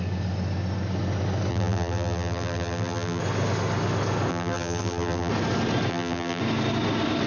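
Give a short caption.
Diesel-electric freight locomotives approaching and passing: a steady low engine drone that grows louder as the train nears.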